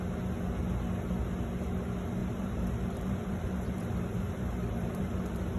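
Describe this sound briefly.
Steady drone of a commercial kitchen's exhaust hood fan, with a constant low hum.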